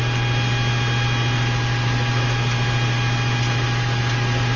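Steady electrical mains hum with an even hiss and a faint high steady whine, unchanging throughout; the soldering itself makes no audible sound.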